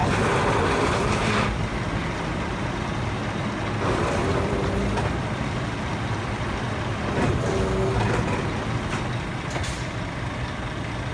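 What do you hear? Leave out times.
Heavy truck running at a steady low idle, with a few short bursts of hissing air from its air system.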